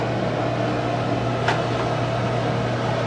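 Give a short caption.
Steady mechanical hum of running machinery, with a few light clicks and knocks.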